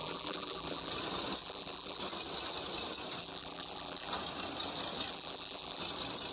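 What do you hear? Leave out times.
Truck-mounted borewell drilling rig running: a steady engine drone under a fast, even mechanical clatter and a loud hiss.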